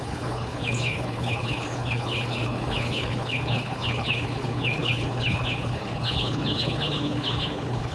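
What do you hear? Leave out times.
Bird chirping in quick runs of short, high, repeated notes, in three spells separated by pauses, over a steady low hum.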